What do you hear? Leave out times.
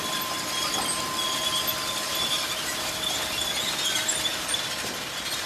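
Sawmill lumber-handling machinery running: steel chain transfer conveyors rattle and softwood boards clatter against each other and the steel, with many sharp knocks.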